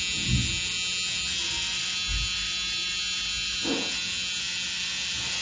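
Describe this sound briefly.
Corded permanent-makeup machine pen buzzing steadily as its needle works pigment into an eyebrow, with a few soft knocks now and then.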